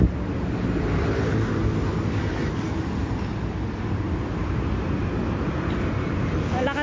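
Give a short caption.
Steady city road traffic: cars and scooters running past on a busy street.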